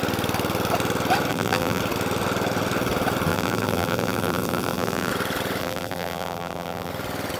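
Tecumseh engine of an Atco Balmoral 14SE cylinder mower running steadily while the mower is pushed along, a little quieter near the end. It is running slightly short of its proper revs, and the owner puts that down to the throttle cable needing adjustment.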